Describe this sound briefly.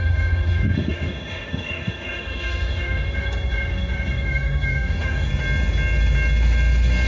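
Railroad crossing warning bell ringing in a quick, even repeat over a low rumble, while the gates are down.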